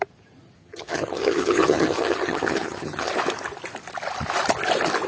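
A hand swishing and sloshing a tub of muddy water to wash a mud-caked toy truck, a steady splashing that starts about a second in. A few light clicks come just before it.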